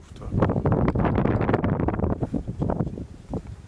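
Wind buffeting the microphone in uneven gusts, loud and low, easing off near the end.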